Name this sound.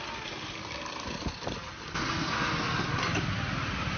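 motorcycle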